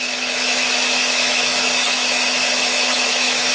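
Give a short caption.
Milling machine running as an end mill cuts a slot in a 6 mm plate: a steady machine hum.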